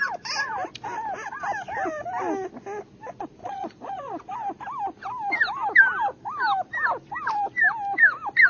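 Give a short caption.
Newborn puppies whimpering and squealing.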